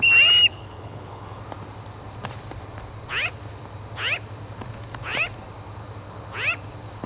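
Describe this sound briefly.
Ospreys calling: a rapid chattering burst.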